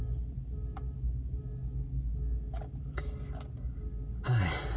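A low steady rumble with a few faint ticks as a cardboard box is turned in the hands, then a short voiced sigh near the end.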